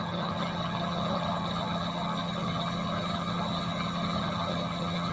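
Hot-air rework station blowing steadily on low airflow, heating an eMMC chip to solder it onto a phone circuit board: an even rush of air over a low hum.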